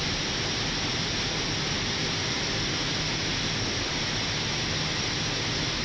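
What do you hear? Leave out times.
Steady rushing noise on an Airbus airliner's flight deck as it taxis the last few metres onto the stand, engines at idle. There is a faint low hum underneath and no change in level.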